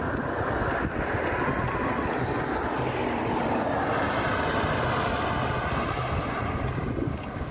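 Wind rushing over the microphone of a moving bicycle on a paved road, with the noise of a passing motor vehicle swelling in the middle.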